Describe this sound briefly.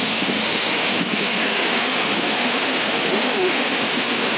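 Steady rush of a tall waterfall plunging into a rock pool.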